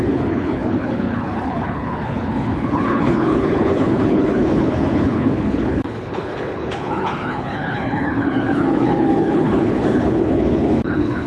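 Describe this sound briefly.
Bolliger & Mabillard inverted roller coaster train running through its elements, a loud rumble of wheels on steel track that swells and fades in long waves as the train passes, with riders screaming over it.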